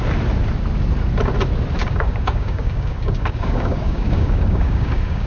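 Wind buffeting the microphone over water rushing past the hull of a sailboat under sail, with several brief sharp sounds in the middle.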